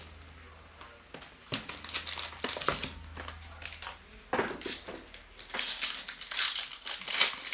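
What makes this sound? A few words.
foil packaging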